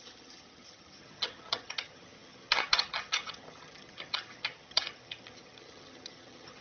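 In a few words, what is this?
watch movement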